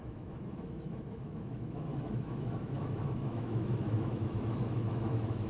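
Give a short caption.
Hankyu 8300 series commuter train running through the subway tunnel toward its terminus.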